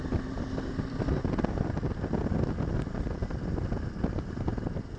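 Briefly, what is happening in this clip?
Motorcycle engine pulling away and running along a dirt track, its note climbing slowly, with rough noise from the ride over the uneven surface.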